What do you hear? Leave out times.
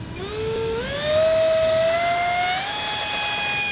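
Electric motor and propeller of a radio-control model glider, with the motor on a pylon above the fuselage, running up for takeoff.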